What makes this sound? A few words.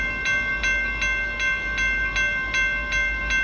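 train bell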